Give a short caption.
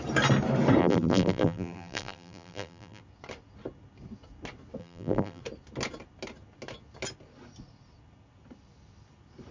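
Irregular clinks and knocks of wrenches, small bolts and the sewage pump's housing being handled and set down on a workbench during disassembly.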